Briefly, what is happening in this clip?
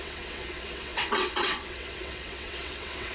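Ground beef and onion frying in a pan with a steady sizzle, stirred with a wooden spoon that knocks sharply against the pan now and then.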